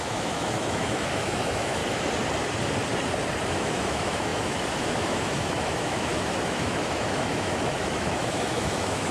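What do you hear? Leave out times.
Small rocky stream rushing over boulders in shallow rapids, a steady, unbroken sound of running water.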